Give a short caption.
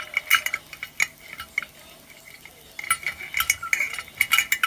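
Irregular clinks and taps against a glass bottle, each leaving a short ringing tone, as plastic model parts are worked and fitted together inside it. The taps come in bursts with short pauses between them.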